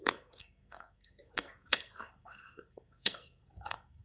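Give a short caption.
Close-miked chewing and crunching on hard, brittle white chunks: a run of sharp, crisp crunches.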